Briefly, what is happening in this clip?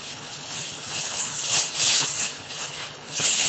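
Soft rustling of a white cloth being unfolded and handled by hand.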